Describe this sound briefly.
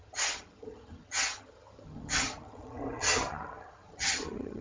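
Kapalbhati breathing.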